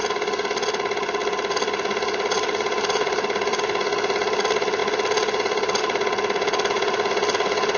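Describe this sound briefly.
Film projector running: a faint, steady motor hum with a light, regular mechanical clatter.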